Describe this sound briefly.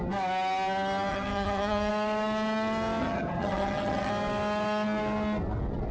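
Formula Mazda race car's rotary engine heard loud from on board, accelerating through the gears.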